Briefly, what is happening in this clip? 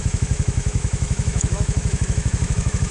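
Trials motorcycle engine running steadily at low revs close by, with its pulsing exhaust note.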